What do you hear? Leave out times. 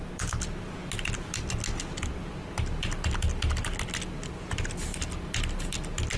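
Typing on a computer keyboard: irregular key clicks with short pauses between bursts of keystrokes.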